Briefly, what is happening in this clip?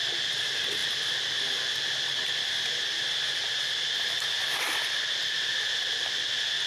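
A steady chorus of insects, a continuous high-pitched drone.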